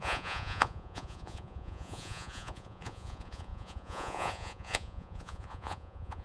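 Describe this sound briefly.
A sheet of paper being handled and rubbed along a fold, giving several short rustling strokes, with a few sharp taps on the desk.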